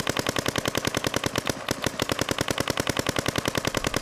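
Paintball marker firing continuously in rapid fire, about ten evenly spaced shots a second.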